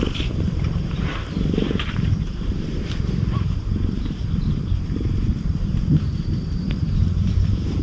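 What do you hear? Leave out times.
Cat purring steadily, close up, while it lies on a lap and is stroked.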